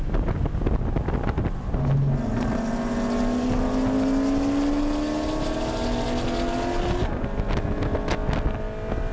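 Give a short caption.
2013 Scion FR-S flat-four engine, fitted with an aftermarket header and tune, run hard at high revs under full throttle, heard from inside the cabin. Its pitch climbs steadily through each gear and drops at the shifts, over steady wind and road noise.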